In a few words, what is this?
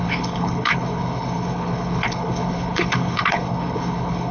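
beads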